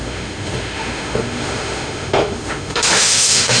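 A sheet of cardstock being handled and slid around on a grooved plastic scoring board. There is a soft knock a little past halfway, then a short sliding swish of paper across the board near the end.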